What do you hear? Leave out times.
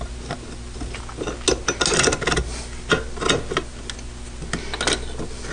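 Hand work on the metal parts of a super spacer with a T-handle tool: a run of small, irregular metallic clicks and ticks.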